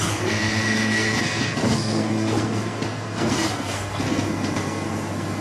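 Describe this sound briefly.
Automated machine with pneumatic actuators running.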